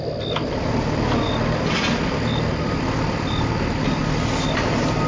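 Pickup truck engine running steadily as the truck drives along, growing a little louder over the first couple of seconds. A short high chirp repeats about once a second behind it.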